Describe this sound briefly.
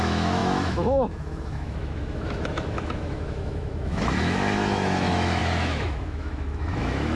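Quad (ATV) engine heard from the rider's seat, revving up and easing off again and again as it is ridden over rutted sand and mud, its pitch rising and falling many times.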